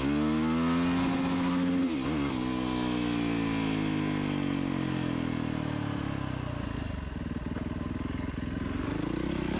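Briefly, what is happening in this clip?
Four-stroke single-cylinder dirt bike engine under way, its pitch rising and falling again and again as the throttle is opened and closed.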